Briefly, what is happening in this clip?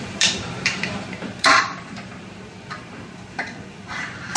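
A steel rule, combination square and marker pens clinking and knocking against steel trunking and a wooden bench as the trunking is marked out: a dozen or so irregular sharp metallic clicks and taps.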